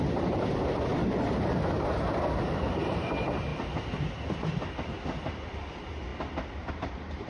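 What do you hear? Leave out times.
A passenger train running past close beneath: steady running noise, with the wheels clicking over the rail joints and pointwork.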